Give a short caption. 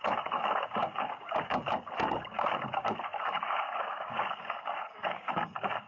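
River water slapping and splashing against the front of a stand-up paddleboard, heard right at the waterline: a dense, irregular run of sharp splashes over a steady rush of moving water.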